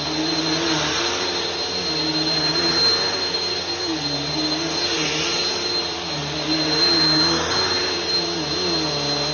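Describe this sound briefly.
Bissell stick vacuum running on a thick rug with a steady high motor whine, its tone swaying up and down with each push and pull of the brush head.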